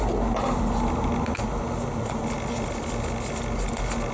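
Handling noise from a plastic two-button car key fob case: a brief rustle, then a few small sharp clicks, the last as a small screwdriver tip meets the case.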